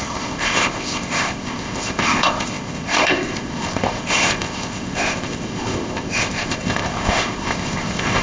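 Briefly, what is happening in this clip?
Sheet steel being slid and positioned in a bending brake: scattered scraping and rubbing of metal on metal, with a few sharp clicks and knocks.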